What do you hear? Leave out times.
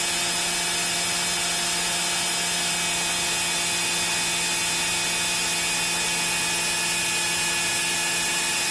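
Radio-controlled model helicopter's drive whining steadily, heard from inside the fuselage.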